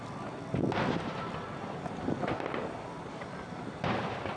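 Aerial fireworks shells bursting: a bang about a second in, a quick run of sharp cracks in the middle, and another bang near the end.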